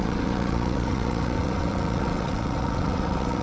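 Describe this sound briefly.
Engine of a small off-road vehicle running steadily while riding a gravel track.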